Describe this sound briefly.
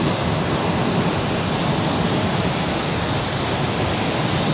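Airbus A350-900's Rolls-Royce Trent XWB turbofan engines running at taxi power, a steady, even jet noise as the airliner rolls along the taxiway.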